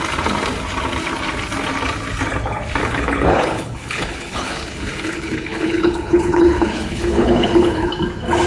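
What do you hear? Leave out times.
Vinegar being poured from a large plastic bottle into a narrow plastic water bottle, liquid running and splashing continuously.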